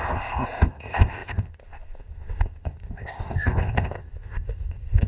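Scattered knocks and handling noise on a fibreglass bass boat's deck, over a haze of wind and water noise, with a few short high chirps in the middle. Near the end a steady low outboard-engine drone cuts in abruptly.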